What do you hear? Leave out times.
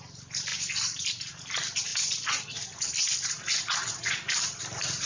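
Dry fallen leaves crackling and rustling underfoot as a monkey walks over them, in many short, irregular crackles.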